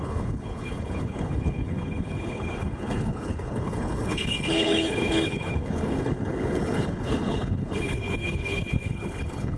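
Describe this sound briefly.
Busy city street traffic thick with cycle rickshaws, heard from a vehicle moving through it.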